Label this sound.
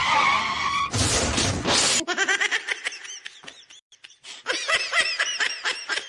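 laughter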